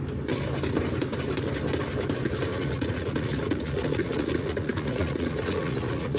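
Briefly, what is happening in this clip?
Electric hand mixer running, its beaters whisking milk powder into an egg, sugar and oil batter in a bowl.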